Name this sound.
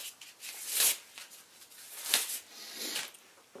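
bench grinder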